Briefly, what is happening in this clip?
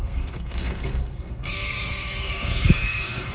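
Keys jingling and clicking as the ignition key of a 1986 Ford Bronco is handled and turned.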